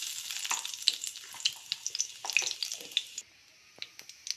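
Cumin seeds sizzling in hot mustard oil as they are tempered: a steady high hiss packed with sharp crackling pops that drops to a quieter hiss about three and a half seconds in, with a few last pops near the end.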